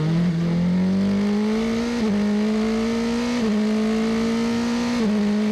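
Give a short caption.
Formula 3 single-seater's engine heard onboard. Its pitch falls as the car slows for a corner.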